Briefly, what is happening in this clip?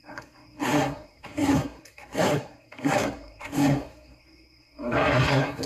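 Hand file rasping in short, even strokes across the teeth of an unhardened shop-made dovetail cutter held in a vise, filing relief into the flutes.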